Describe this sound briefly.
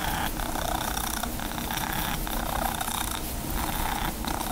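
Domestic cat purring steadily up close while being stroked.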